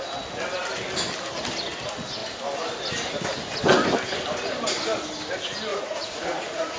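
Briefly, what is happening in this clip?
Busy pedestrian street: many people talking at once, with footsteps clacking on cobblestone paving.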